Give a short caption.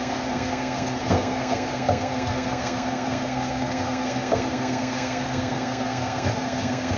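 Eggs sizzling in a cast-iron skillet while a wooden spatula stirs them, scraping and knocking against the pan now and then, over a steady hum.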